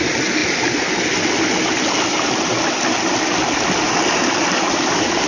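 A small stream flowing, a steady, even rush of water.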